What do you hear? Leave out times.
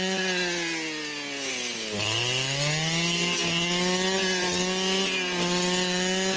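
Small two-stroke engine of a handheld power tool running at high revs.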